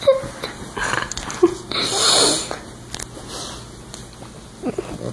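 A flat-faced puppy making a few short vocal noises and a long, noisy breath about one and a half seconds in, as if answering the person talking to it.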